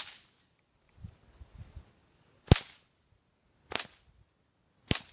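A newly made micro whip being test-cracked: four sharp cracks, the first about a second in and the rest about a second apart near the end, the second crack the loudest.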